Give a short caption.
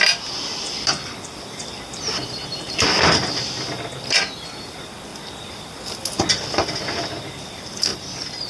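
Stainless steel tongs clicking and tapping against each other and a wooden cutting board as cooked racks of baby back ribs are pulled apart.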